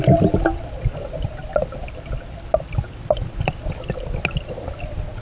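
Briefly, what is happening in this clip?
Water sloshing and gurgling around a camera at and below a pool's surface, in uneven surges with scattered knocks and clicks.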